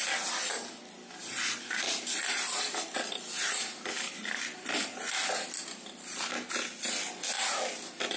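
A spoon stirring chicken pieces in a thick spice-and-curd marinade in a metal bowl: irregular scrapes and clinks of the spoon against the bowl.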